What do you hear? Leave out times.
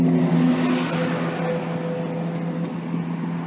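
CrossCountry Class 170 Turbostar diesel multiple unit running past and away.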